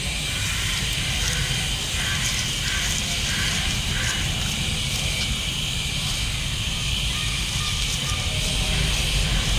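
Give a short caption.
Dry wood-chip potting medium being pressed down by hand around an orchid seedling in a plastic net pot: light, scattered crackling of chips over a steady high hiss.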